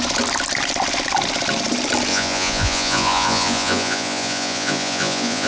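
Small electric motor of a miniature machine running steadily with a regular ticking about three times a second, while liquid trickles from its spout into a plastic bucket.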